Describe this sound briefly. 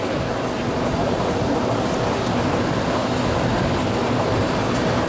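Steady rushing mechanical noise that grows gradually louder, with a faint high whine running through it.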